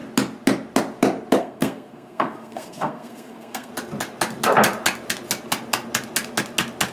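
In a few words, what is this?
bamboo tube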